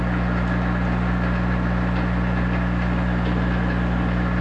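Monarch 10EE toolroom lathe running steadily with its spindle turning at about 500 rpm, a constant hum with the growl of the end gear train.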